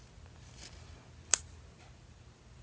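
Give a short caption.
Stiff card price tag on a rubbery squishy toy being handled and flipped over: scattered sharp clicks and taps.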